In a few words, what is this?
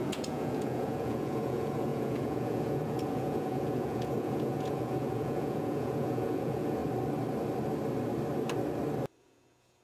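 machine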